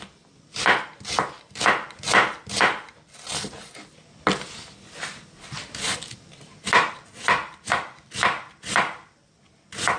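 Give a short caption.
Large kitchen knife slicing a white onion on a wooden cutting board.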